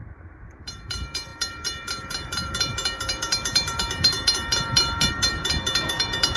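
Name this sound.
crossing bell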